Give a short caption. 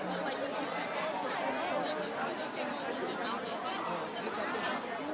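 A large outdoor crowd chattering, with many voices talking over one another at a steady level and no single voice standing out.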